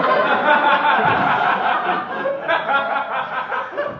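Audience laughing, many voices at once, swelling at the start and dying down near the end.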